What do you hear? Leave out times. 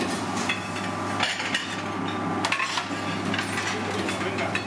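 Kitchen clatter: china plates and steak knives clinking and knocking on metal trays and a stainless-steel counter, many sharp knocks at irregular intervals. Underneath runs a steady machine hum.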